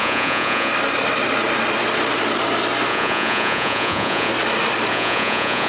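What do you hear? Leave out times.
Motor-driven cassava grating machine running steadily as cassava is fed into its wooden hopper, a loud even grinding hum.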